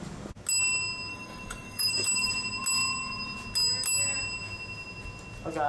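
Counter service bell rung six times in quick irregular taps, each strike leaving a bright metallic ring that hangs on for a few seconds.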